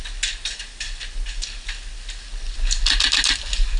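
Airsoft fire: a rapid burst of about seven sharp clicks a little after three seconds in, with scattered single ticks before it.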